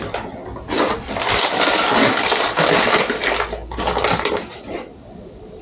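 Packaging rustling and crinkling in irregular bursts as engine parts are unwrapped and handled. It starts about half a second in and stops about four and a half seconds in.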